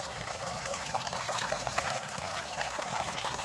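Small garden fountain: many thin streams of water falling from a canopy into a shallow stone basin, a steady trickling and splashing.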